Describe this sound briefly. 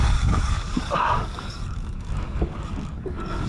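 Wind buffeting the microphone over open choppy sea.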